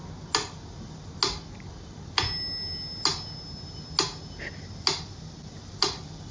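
Steady clock-like ticking, one sharp tick just under a second apart. About two and a half seconds in, one tick comes with a bright bell-like ding that rings on for several seconds.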